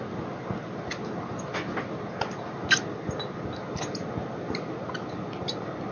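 Thick plain yogurt poured and squeezed from a plastic cup into a blender jar: faint squishing with scattered small clicks and crackles from the plastic cup, the loudest a little over two and a half seconds in.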